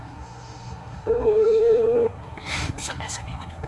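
One ring of a telephone ringback tone heard through a smartphone's speaker while a call waits to be answered: a steady beep about a second long that starts about a second in.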